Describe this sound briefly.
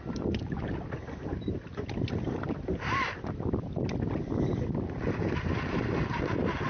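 Wind buffeting the microphone on a small boat at sea, with water sloshing against the hull.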